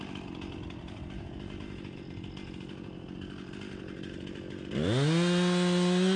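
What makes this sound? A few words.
chainsaw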